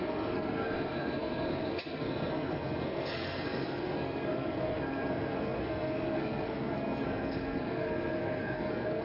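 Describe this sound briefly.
Union Pacific diesel freight locomotives passing at close range, their engines running with a steady loud drone that carries several held tones, and a few sharp clicks scattered through it.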